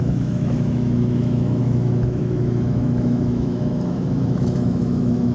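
Steady low motor hum, even in pitch and unbroken, over a rumble of wind on the microphone.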